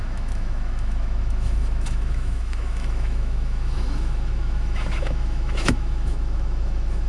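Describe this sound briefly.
Hyundai Tucson heard from inside the cabin: a steady low engine rumble throughout.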